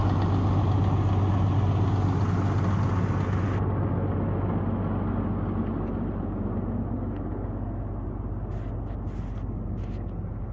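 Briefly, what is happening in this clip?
Caterpillar motor grader's diesel engine idling steadily with a deep, even hum.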